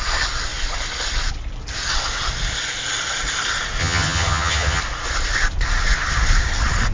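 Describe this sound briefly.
Garden-hose spray nozzle hissing as it sprays water onto two freshly gutted fish on a cutting board, rinsing them clean.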